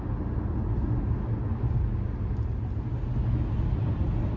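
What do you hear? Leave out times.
Steady low rumble of engine and tyre road noise heard inside a car cabin at freeway speed.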